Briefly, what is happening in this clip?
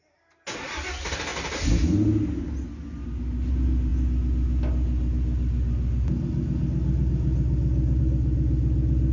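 Ford BA XR8 5.4-litre V8 starting.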